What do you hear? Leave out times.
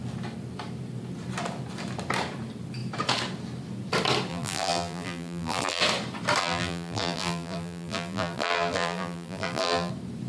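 Scissors snipping through the thin vacuum-formed ABS plastic of a Stormtrooper armor shin piece as its edge is trimmed off: short, sharp cuts at irregular intervals, some in quick runs, over a steady low hum.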